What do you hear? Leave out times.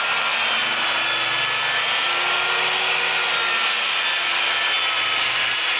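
Corded DeWalt circular saw running steadily under load as it cuts along an angled line through a sheet of OSB, its motor keeping a steady whine.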